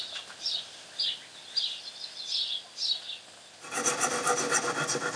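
A chisel working wood: short, faint scraping strokes, then a louder, continuous scraping from about four seconds in.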